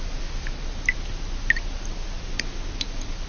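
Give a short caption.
A wall being painted: repeated rubbing strokes of paint being spread across the surface, some long and some short, with brief pauses between them.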